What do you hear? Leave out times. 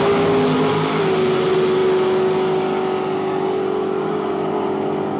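Two drag-racing cars launching off the starting line and accelerating away down the strip. Their loud engine noise grows quieter and duller as they pull away, with a steady engine note running underneath.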